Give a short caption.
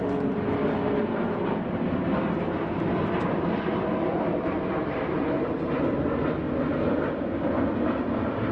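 A fixed-wing aircraft passing overhead.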